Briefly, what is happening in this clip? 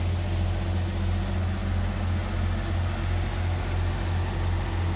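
Miller Big Blue 600-amp engine-driven welder running steadily with a low, evenly pulsing hum, powering stick welding on a pipe. The hiss and crackle of the welding arc sit over it.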